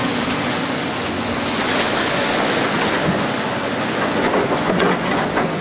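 Water rushing through a breach in a beaver dam, a loud steady noise, with a Volvo tracked excavator's diesel running underneath. A few sharp knocks come about five seconds in.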